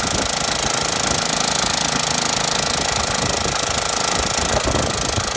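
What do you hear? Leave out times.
Air-cooled 5.5 hp Honda four-stroke lawnmower engine, mounted as an outboard on an Evinrude 6 hp lower unit, running steadily under load as it drives the boat along.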